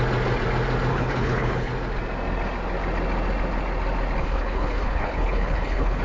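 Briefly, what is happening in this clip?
International Harvester 5088 tractor's six-cylinder turbo diesel engine running as the tractor drives out of a machine shed.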